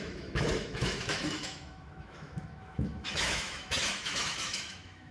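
Loaded barbell with rubber bumper plates dropped onto the lifting platform after the final overhead rep: it lands with a loud crash and bounces and clanks a few times in the first second and a half. A second run of loud clattering impacts comes about three to four seconds in.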